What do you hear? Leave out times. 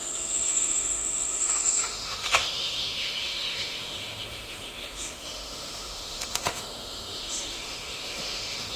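Woodland birds singing, with high chirps and trills throughout.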